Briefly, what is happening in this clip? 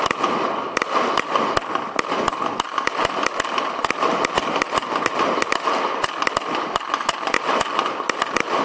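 Firework display heard from the launch site: a dense, continuous stream of sharp crackles and bangs from launching and bursting fireworks.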